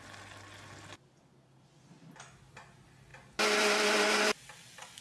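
An electric mixer grinder runs for about a second, a steady motor whine, while a hand holds its steel jar's lid down. Before it, a pan of curry sauce simmers for the first second, followed by a few light clicks of handling.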